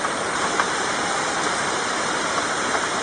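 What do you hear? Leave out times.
Steady rainfall: an even hiss of rain with scattered drop ticks.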